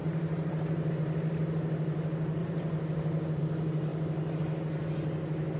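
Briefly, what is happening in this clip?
A boat's engine running at a steady speed, a deep even drone.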